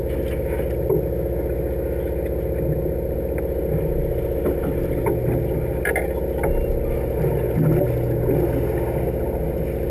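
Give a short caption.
Sportfishing boat's engine running with a steady hum, broken by scattered short knocks, about a dozen of them.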